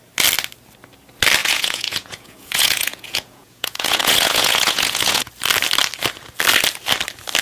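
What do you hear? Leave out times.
Hands crushing and breaking apart a dried clay figure, the clay cracking and crunching in about eight spells of crackling with short pauses between them.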